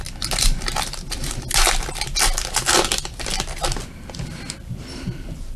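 Trading-card pack wrapper torn open and crinkled by hand, in a series of quick rips and crackles that are loudest about one and a half to two and a half seconds in. Softer rustling of the cards follows near the end.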